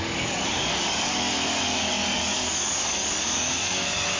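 A truck's engine revving hard during a burnout, with the rear tyres spinning and squealing. It is very loud.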